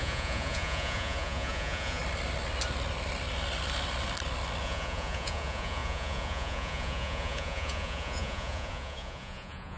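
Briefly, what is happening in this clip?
Diesel switcher locomotive's engine running with a steady low rumble.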